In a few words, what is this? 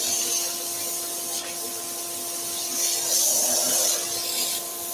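sanding disc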